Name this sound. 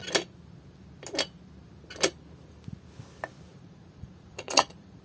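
mechanical bank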